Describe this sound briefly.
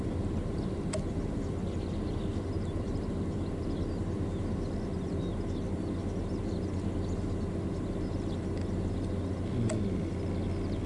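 A vehicle engine running at a steady idle, with four faint clicks spread through it.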